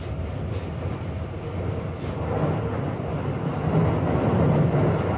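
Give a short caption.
Running noise heard inside a Keio new 5000 series electric train car in motion.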